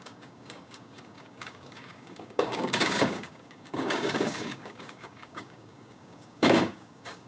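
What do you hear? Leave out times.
Dogs barking.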